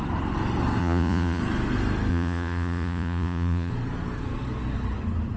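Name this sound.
traffic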